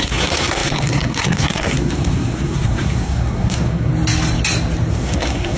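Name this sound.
beaver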